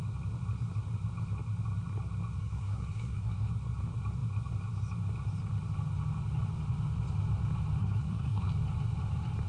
Boat crossing 8900 Vila Real de Santo António, Portugal - Boat crossing to Ayamonte
Boat crossing from Vila Real de Santo António to Ayamonte. 3 piezos attached to the outdoor seats and metal top rail of the boat, capturing the motor and resonance of the boat. Recorded into a SD mixpre6, Mixed in post to stereo.
Algarve, Portugal